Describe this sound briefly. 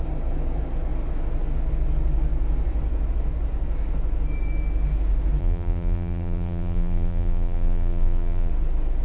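Scania L94UB bus heard from inside the saloon while driving: a steady, loud low engine and road rumble.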